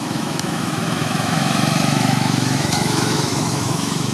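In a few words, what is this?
vehicle engine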